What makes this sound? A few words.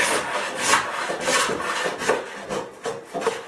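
hand plane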